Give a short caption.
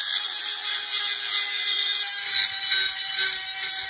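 A handheld rotary tool with a small abrasive bit grinds on a pipe wrench, its steady whine wavering in pitch with the load.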